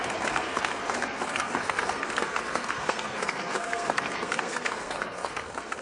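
Crowd applause, a dense patter of many hands clapping with faint voices in it, fading away near the end before cutting off.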